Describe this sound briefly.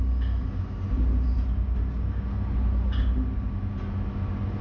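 Excavator engine running, heard from inside the operator's cab.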